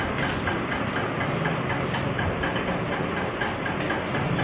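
A steady machine hum with a regular light ticking, about four or five ticks a second, and a few short rustles.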